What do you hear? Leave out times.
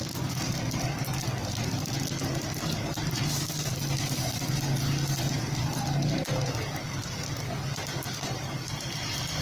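Fire of dry twigs and branches burning, with sharp pops and crackles scattered throughout over a steady low hum.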